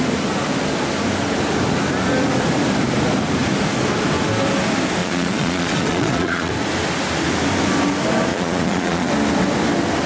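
Steady rush of water in a boat ride's water channel, heard from on board in the dark ride.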